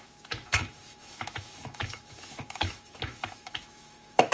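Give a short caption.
Dough being rolled and worked on a wooden board.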